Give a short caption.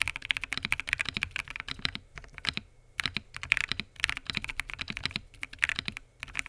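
Fast continuous typing on a KBDfans Tofu65 2.0 mechanical keyboard in top-mount configuration with a polycarbonate plate, lubed and filmed WuqueStudio WS Morandi linear switches and PBT keycaps, and no case foam.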